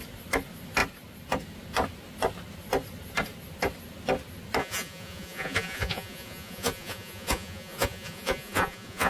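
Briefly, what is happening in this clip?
Machete chopping at split bamboo.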